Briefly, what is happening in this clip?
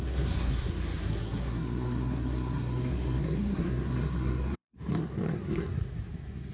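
Engine of a small off-road vehicle running under way, its revs rising and falling.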